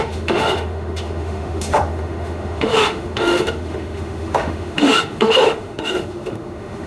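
A knife cutting and scraping an onion on a plastic cutting board, in irregular sharp knocks and rasping strokes, with chopped pieces pushed into a metal bowl.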